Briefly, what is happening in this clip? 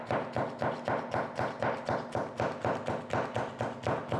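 Chef's knife finely chopping green chilies on a plastic cutting board: a couple of single knocks.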